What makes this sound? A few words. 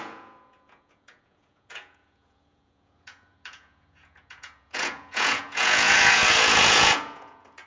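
ratchet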